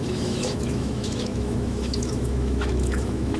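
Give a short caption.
Close-miked chewing of chewy tteokbokki rice cakes, with irregular wet mouth clicks and smacks over a steady low hum.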